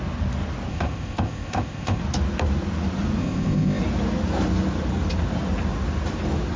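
Cleaver chopping roast meat on a thick wooden chopping block: six quick chops, about three a second, starting about a second in, over a steady low background rumble.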